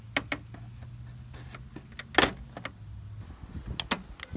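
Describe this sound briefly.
Plastic pop clips being pried out of the plastic bezel over a Ram 1500's grille: a series of sharp clicks and snaps.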